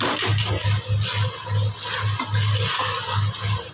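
Wooden spoon stirring beef korma in a pressure-cooker pot, with a few scrapes against the pot, while the thick masala sizzles and bubbles as its last water cooks off. A low hum pulses on and off underneath, about three times a second.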